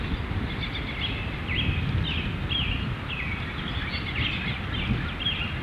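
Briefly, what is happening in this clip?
Steady low outdoor rumble.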